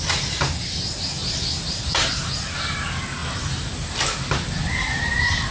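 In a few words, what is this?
footsteps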